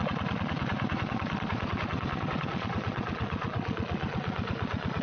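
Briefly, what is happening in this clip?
Kubota RD85 single-cylinder diesel engine of a two-wheel walking tractor running steadily under load while ploughing a flooded rice paddy, with a fast, even beat of firing strokes.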